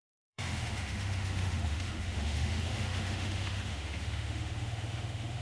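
A steady low engine hum with a hiss above it, starting abruptly under a second in and running evenly.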